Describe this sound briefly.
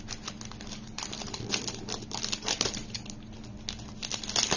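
Plastic courier mailer bag crinkling and tearing as it is cut and pulled open by hand, in irregular crackly bursts.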